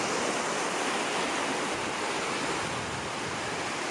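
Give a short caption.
Small waves breaking and washing over shallow sea water.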